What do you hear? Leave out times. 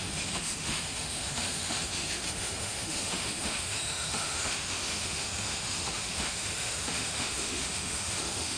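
Metre-gauge goods train of covered wagons rolling slowly past close by, its wheels clattering steadily over the rails with a continuous rumble; the train is heavily loaded, which is why it runs slowly.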